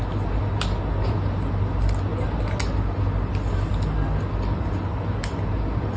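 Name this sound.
electric screwdriver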